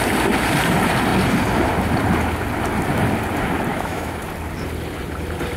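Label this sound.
water splashing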